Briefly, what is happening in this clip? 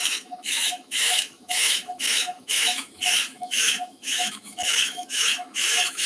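Powered surgical pin driver driving a pin into the femur's lateral condyle.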